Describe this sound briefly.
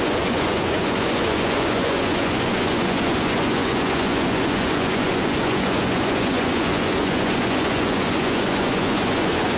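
Fireworks going off without a break, heard as one steady roar with no separate bangs standing out. The sound is so loud that the microphone is overloaded and the recording distorts throughout.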